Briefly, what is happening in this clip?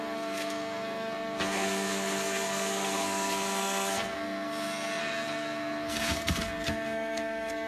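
Fully automatic horizontal hydraulic waste-paper baler running, a steady machine hum of several held tones.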